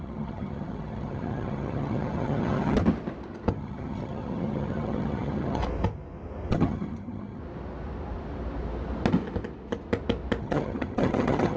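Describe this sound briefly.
Aerial fireworks display.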